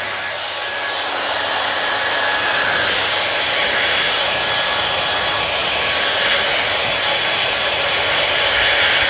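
Handheld hair dryer blowing steadily, its airflow rising somewhat in loudness about one and a half seconds in.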